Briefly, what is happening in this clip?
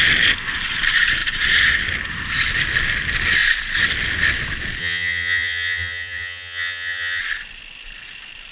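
Skis hissing and scraping over snow on a fast downhill run, in waves that swell and fade with the turns, with wind rumbling on the microphone.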